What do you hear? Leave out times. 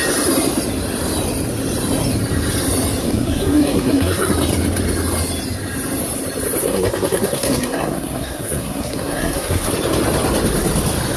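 Cars of a CSX intermodal freight train, double-stack containers and trailers on flatcars, rolling steadily past: a continuous rumble of steel wheels on the rails.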